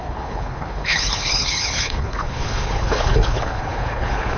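Low, steady rumble of wind buffeting the microphone, with a brief burst of hiss about a second in and a few faint scuffs from movement.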